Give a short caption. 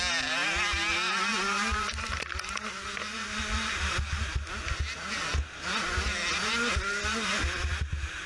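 2014 Kawasaki KX85 two-stroke single engine revving hard, its pitch climbing and falling again and again as the rider works the throttle and gears, with wind buffeting the helmet-mounted mic.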